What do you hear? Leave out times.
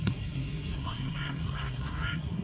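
Players and spectators shouting calls across a soccer field, over a steady low rumble.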